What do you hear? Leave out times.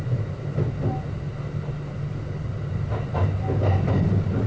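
Kintetsu 9820 series electric train running, heard from inside the car: a steady low rumble of wheels on rail.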